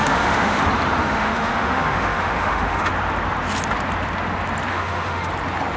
Morlaix, France - Ducks
Ducks eating in the water, some cars, Zoom H6
12 August 2016